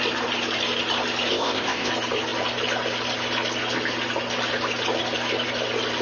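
Water running steadily from a bathtub tap into shallow water in the tub.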